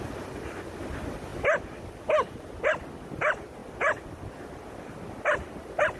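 A Keeshond barking in short sharp barks: five in a quick even run, a brief pause, then two more.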